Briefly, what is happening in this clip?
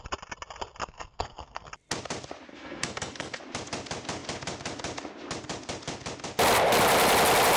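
Steyr AUG A3 CQC bullpup rifle firing long fully automatic bursts of rapid shots with short breaks between them.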